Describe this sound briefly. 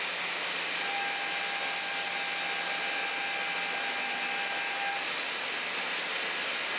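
Hwacheon Hi-TECH 350B CNC turning center skiving a carbon steel (SM45C) spur gear: a steady hiss of machine and cutting noise.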